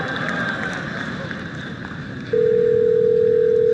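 Telephone ringback tone on an outgoing call: one steady ring lasting about two seconds, starting about halfway through, while the call to the hair salon waits to be answered. Low background hiss comes before it.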